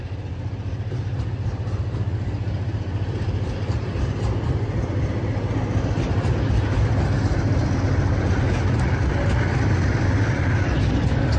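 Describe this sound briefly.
Loaded log wagons of a freight train rolling past close by.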